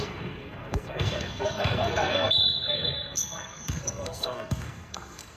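Basketball bouncing on a hardwood gym floor, a few sharp knocks echoing in a large hall, with voices on the court and a brief high-pitched squeak about two and a half seconds in.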